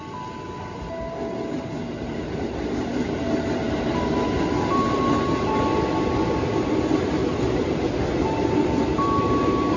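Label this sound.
electric train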